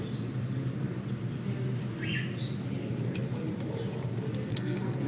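A short, faint squeak from a heap of sleeping hamsters about two seconds in, then a run of small quick clicks over a steady low hum.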